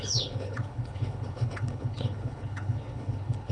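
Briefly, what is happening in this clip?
Light clicks and taps of a plastic model-kit sprue of tank track pads being handled, over a steady low hum.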